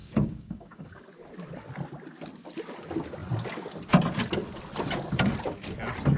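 Canoe paddling from an aluminium canoe as it is turned: paddle strokes splashing in the water, with several sharp knocks against the hull, the loudest about four seconds in and near the end.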